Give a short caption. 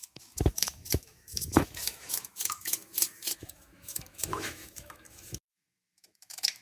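Kitchen scissors scraping the scales and snipping the fins of a small pearl spot fish over a steel sink, in a string of quick, irregular clicks and scrapes.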